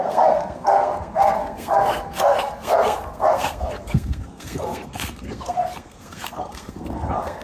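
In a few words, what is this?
dog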